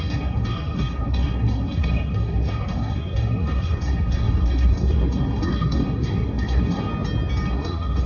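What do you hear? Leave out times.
Railroad crossing signal bell ringing in a rapid, even series of strikes, the warning that a train is approaching the crossing.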